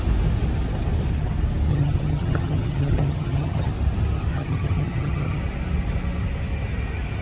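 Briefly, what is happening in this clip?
Moving vehicle heard from on board: a steady low rumble of engine and road noise.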